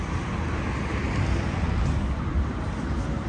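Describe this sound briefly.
Street traffic noise.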